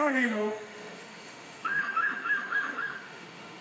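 A performer's voice over the stage PA sings out the end of a drawn-out, rising-and-falling line in the first second. After a pause comes about a second and a half of a quick run of high, rapidly repeated notes.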